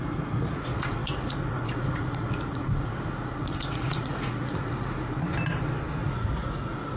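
Silicone spatula stirring white chocolate chips through melted butter in a glass bowl: a quiet liquid stirring with scattered light clicks and taps of the spatula against the glass, the loudest pair about five seconds in.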